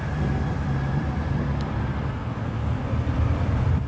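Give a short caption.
Police escort sirens sounding in several overlapping, alternating tones over motor traffic.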